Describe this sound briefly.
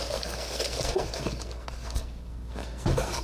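Plastic bubble wrap and tissue paper crinkling and rustling as parts are unwrapped from a cardboard box, with scattered light knocks and clicks of parts being handled and set down on a wooden table.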